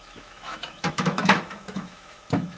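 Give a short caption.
A red squirrel gnawing a nut.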